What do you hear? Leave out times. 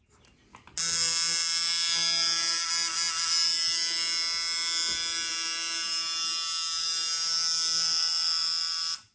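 Vintage Spaulding & Rogers Puma coil tattoo machine running on power, a loud, steady electric buzz.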